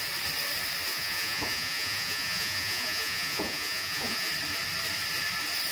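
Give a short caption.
Band saw running and cutting through thick wooden stock, a steady even hiss.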